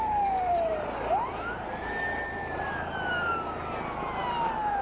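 Police siren wailing. The tone falls, sweeps quickly up about a second in, slides slowly down for about four seconds, then sweeps up again near the end. Beneath it runs the steady noise of a Bell 429 police helicopter in flight.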